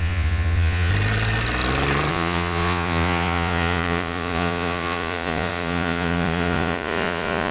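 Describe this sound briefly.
1998 Ford Ranger 4x4 pickup's engine under load in deep snow: a low rumble.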